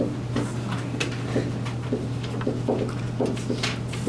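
Pen tapping and scraping against an interactive whiteboard as words are written on it: a run of short, irregular taps, several a second, over a steady low hum.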